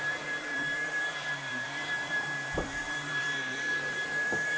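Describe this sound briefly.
Lupe Pure cordless stick vacuum running in its high power mode on carpet: a steady high motor whine over a lower hum that wavers as the floor head is pushed back and forth.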